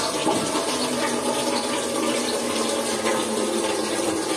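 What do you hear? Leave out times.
An outdoor water tap running steadily into a basin.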